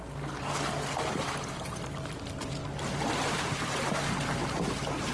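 Gypsy Vanner horses wading through a shallow river: water sloshing and splashing around their legs, with scattered small splashes.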